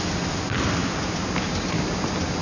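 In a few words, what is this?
basketball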